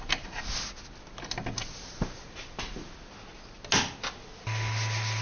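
A microSD card is handled and pushed into a 3D printer's card slot: faint small clicks, then one sharp click about four seconds in. Near the end a steady hum with a fan-like hiss starts abruptly as the printer runs.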